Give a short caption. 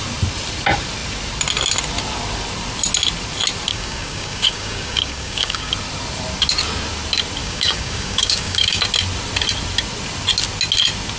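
Small metal parts of an air blow gun clicking and tapping as they are handled and fitted by hand.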